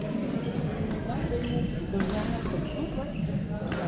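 Badminton rackets striking shuttlecocks: several sharp cracks at uneven intervals, over a steady murmur of players' voices.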